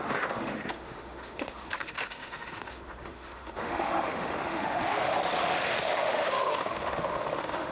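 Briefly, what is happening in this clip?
Skateboard wheels rolling over concrete in several long runs, with sharp clacks of the board hitting the ground between them.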